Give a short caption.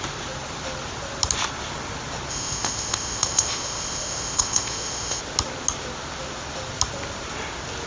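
Computer keyboard and mouse clicking: sharp single clicks and quick pairs at an irregular pace, over faint room hiss.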